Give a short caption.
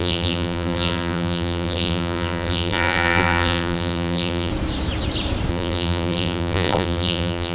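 Common snipe drumming.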